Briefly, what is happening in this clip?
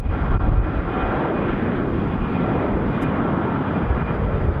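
Airbus A320-family twinjet's engines at takeoff power during its takeoff roll.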